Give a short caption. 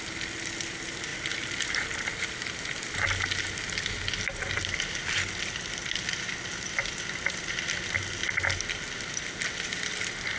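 Muffled underwater sound through a GoPro's waterproof housing.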